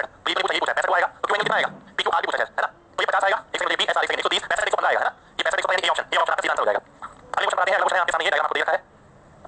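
Speech only: a man lecturing in short phrases with brief pauses.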